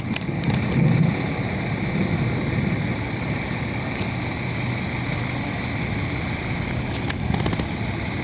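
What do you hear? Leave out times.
Steady rush of city street traffic mixed with wind on the microphone, with a couple of faint clicks.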